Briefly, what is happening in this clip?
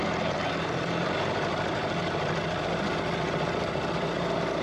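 A few knocks in an aluminium boat's hull.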